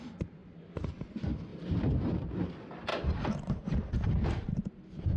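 Irregular knocks, clunks and scuffing from things being handled in a car's boot, with several heavier thuds.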